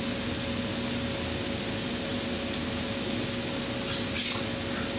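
Vegetables frying in a pan, a steady sizzle with a low hum beneath it, and a short louder sizzle about four seconds in as raw chicken pieces go into the hot pan.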